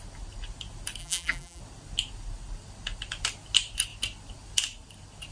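Master 410 lockout padlock being picked with a hook pick and tension wrench: small, irregular clicks and scrapes of the pick against the pins in the cylinder, a few a second.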